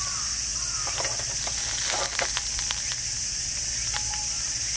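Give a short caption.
Steady high-pitched insect chorus.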